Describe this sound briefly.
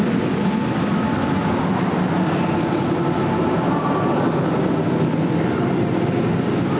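Dark-ride vehicle and effects soundtrack.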